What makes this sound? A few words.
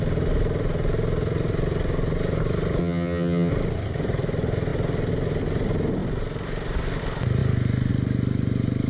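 vehicle engine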